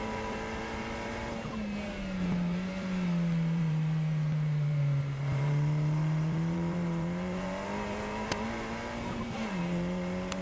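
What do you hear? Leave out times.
KTM X-Bow Elite race car's turbocharged four-cylinder engine, heard from the cockpit at racing speed.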